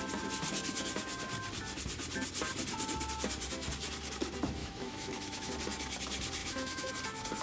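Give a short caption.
Hog-bristle shoe brush with a wooden back swept rapidly back and forth over the leather upper of a Red Wing 9875 boot, an even, fast scrubbing rhythm. This is the final light brushing that finishes the shine after conditioning.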